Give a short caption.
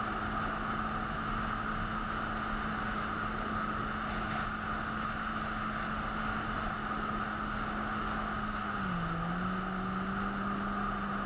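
Jet ski engine running steadily at cruising speed over a steady rushing noise.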